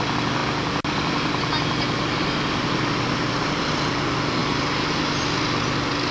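Steady outdoor background noise: a constant low hum under an even hiss, with a momentary dropout about half a second in.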